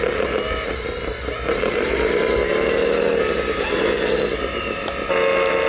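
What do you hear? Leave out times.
Remote-control model wheel loader's motors whining.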